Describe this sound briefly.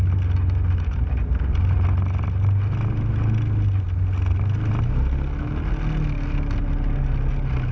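2015 Polaris RZR XP4 1000 side-by-side's 999 cc parallel-twin engine running steadily while driving a sandy trail.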